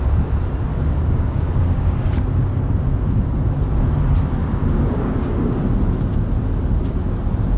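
Vehicle engine running at low speed, with a steady low rumble and road noise.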